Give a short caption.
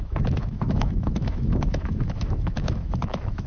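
Hoofbeats of a horse cantering on a dry dirt track, heard from the saddle as a fast stream of clicks over a heavy rumble of wind on the microphone.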